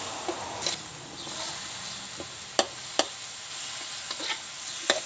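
Sator beans and minced pork sizzling as they are stir-fried in a wok, with a steady frying hiss. Sharp clinks of a metal spatula striking the wok sound now and then, the loudest a pair about three seconds in and another near the end.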